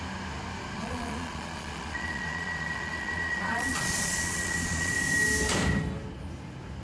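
C14 Stockholm metro car running in a tunnel with a steady rumble. A high steady whine comes in about two seconds in, and a loud rush of hissing noise follows a second and a half later, ending with a sharp thump about five and a half seconds in.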